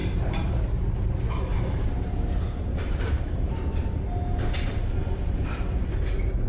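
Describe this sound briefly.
Steady low drone of a ferry's engines carried through the ship, with scattered clinks and knocks of tableware and serving utensils.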